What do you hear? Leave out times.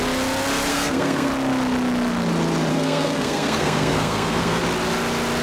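Ford Boss 302 small-block V8 of a 1970 Bud Moore Trans Am Mustang, heard from inside the cockpit at racing speed. The revs climb, drop away and climb again through a series of corners, over steady cabin and road rush.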